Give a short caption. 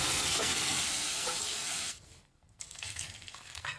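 Loud sizzle of dal poured into hot oil tempered with cumin seeds in an aluminium kadai.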